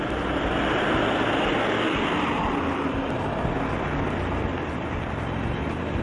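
A vehicle drives past on the road. Its noise swells, falling in pitch as it passes about one and a half seconds in, then eases away over a steady low rumble.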